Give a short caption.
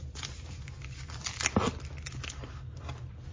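Clear plastic stamp packaging crinkling and crackling as it is handled, in irregular sharp crackles.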